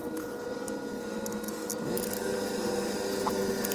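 Steady background hum, with a few faint clicks of metal horn parts being handled near the end.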